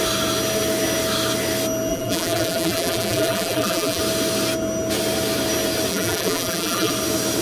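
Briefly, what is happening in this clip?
Sandblasting gun in a blast cabinet hissing steadily as it blasts rust off small airgun parts, with several brief breaks when the trigger is let off and a steady hum underneath.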